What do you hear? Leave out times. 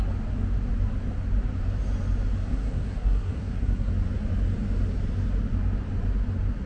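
A steady low rumble of background noise, with a few faint clicks.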